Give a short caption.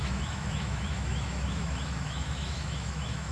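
Outdoor ambience.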